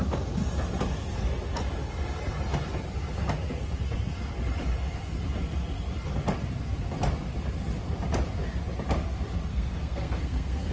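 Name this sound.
steam train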